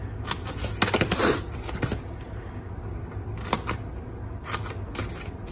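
Small paper snips cutting short slits into cardstock along its score lines: several quiet, separate snips at irregular intervals, with some paper rustle.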